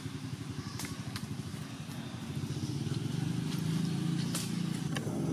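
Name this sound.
vehicle engine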